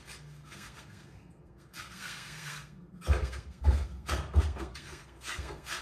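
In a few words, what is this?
trowel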